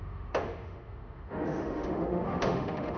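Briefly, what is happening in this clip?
Steel hood of a 1971 Plymouth Duster being unlatched and raised.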